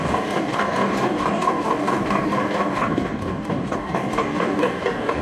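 Chain ferry's drive machinery running under way: a steady engine hum and whine with rapid, even clanking as the big chains are hauled up off the riverbed and run through the drive wheels.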